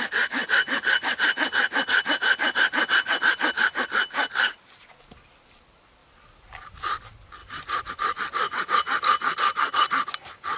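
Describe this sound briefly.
Thin-bladed hand saw cutting through a small log on a stump: quick, even back-and-forth strokes in four long runs, broken by short pauses.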